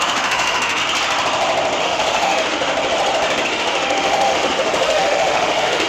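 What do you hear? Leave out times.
Self-made power hammer rapidly hammering a sheet-steel panel held between its dies: a loud, fast, continuous clatter of metal-on-metal blows that keeps up steadily while the panel is moved about under the hammer.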